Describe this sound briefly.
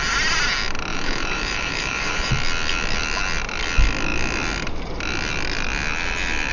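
Spinning reel being cranked to wind in line, its gears whirring steadily, with a few brief pauses in the turning.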